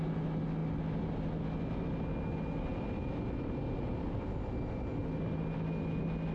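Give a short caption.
ATV (quad bike) engine running while riding, its pitch rising and falling with the throttle over a steady rush of noise.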